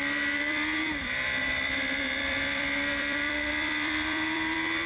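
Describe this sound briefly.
Onboard sound of a Honda CBR1000RR's inline-four engine at speed.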